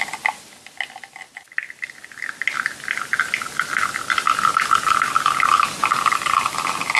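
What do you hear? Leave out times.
Espresso machine pulling a shot through a bottomless portafilter: coffee streams and patters into a cup with a fine crackle over a faint whine that sags slightly in pitch.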